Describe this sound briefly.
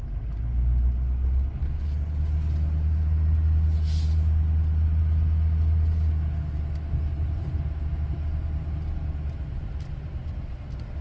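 Ford Power Stroke diesel pickup engine running while driving, heard from inside the cab.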